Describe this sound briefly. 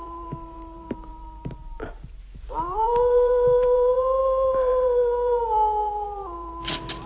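A wolf howling.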